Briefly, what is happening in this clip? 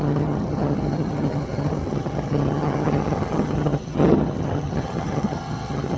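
Mini racing motorbike's engine running under way on a track, heard from a camera mounted on the bike, mixed with dense wind and road noise.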